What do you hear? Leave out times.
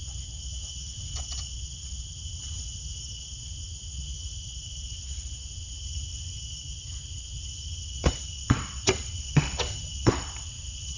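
Several archers shooting traditional horsebows.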